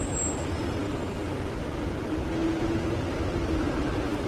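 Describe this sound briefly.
Steady hum of distant city traffic.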